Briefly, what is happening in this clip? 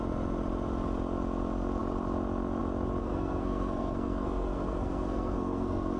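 Yamaha WR450F single-cylinder four-stroke enduro engine running at a steady pace on a forest single track.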